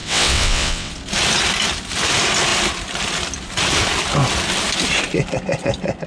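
Plastic bin bags rustling and crinkling in repeated bursts, about one a second, as gloved hands rummage through them, with a dull thump about half a second in.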